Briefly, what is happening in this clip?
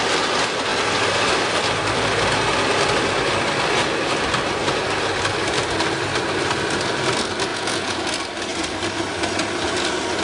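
Model Terrier tank locomotive hauling a rake of coal wagons along model railway track, its wheels rattling and clicking over the rails.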